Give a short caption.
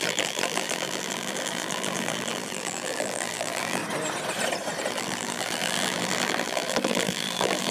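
Radio-controlled monster trucks racing on a dirt track: their electric motors and gears whine, rising and falling in pitch with the throttle, over a constant rush of tyres on dirt with occasional knocks as they hit the ramps. The noise starts suddenly at the launch.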